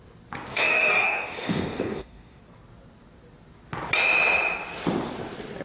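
Baseball struck twice off a batting tee with a metal bat, each hit a sharp ringing ping, the two hits about three and a half seconds apart. Each ping is followed about a second later by a duller knock as the ball lands in the cage.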